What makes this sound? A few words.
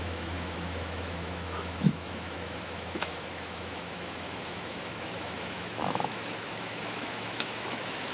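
river water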